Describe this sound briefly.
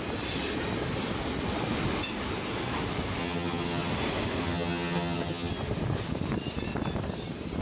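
Freight train of tank cars, boxcars and an autorack passing close at speed: a steady rumble and clatter of steel wheels on rail, with brief high wheel squeals now and then.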